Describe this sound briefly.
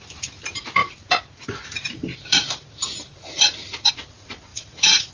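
Cutlery and dishes clinking at a dinner table: scattered light clicks and taps of utensils against plates and bowls.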